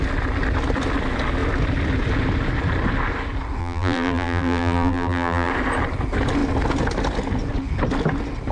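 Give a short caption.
Wind rushing over the microphone and tyre noise as a Transition Sentinel mountain bike is ridden along a trail, with frequent knocks and rattles from the bike over bumps.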